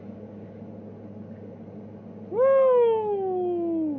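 A man's drawn-out vocal exclamation, a long 'yooo'-like cry, starting about two and a half seconds in. Its pitch rises quickly and then slides slowly down, over a low steady background hum.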